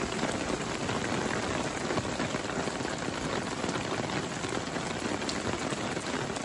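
Torrential rain falling steadily on a wet paved street, a dense even hiss of drops.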